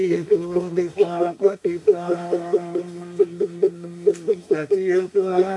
Brillo Nuevo, Pevas, Loreto, Peru: Bora fishing good spell
A Bora good spell during fishing with barbasco poison: Bora singing, turtle shell percussion, and pan flute